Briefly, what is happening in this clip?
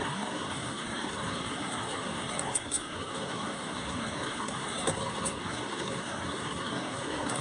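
A thin onion-tomato gravy boiling hard in a steel pan: steady bubbling with frequent sharp pops and spits.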